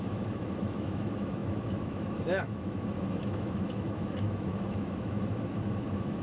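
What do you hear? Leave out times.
Steady hum of a parked vehicle left running, its engine idling and the air conditioning blowing, heard from inside the cab, with a few faint clicks.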